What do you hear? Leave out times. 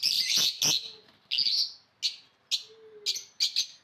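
A colony of lovebirds chattering.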